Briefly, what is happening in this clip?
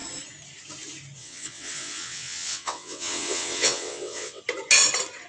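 Irregular knocks, scrapes and clatter of a plastic food-chopper bowl, a plate and a spoon being handled as minced chicken mixture is scooped out of the chopper.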